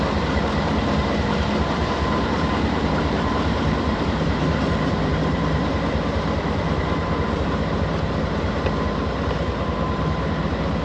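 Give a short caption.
Freight train rolling past: a steady rumble and clatter of wheels on the rails.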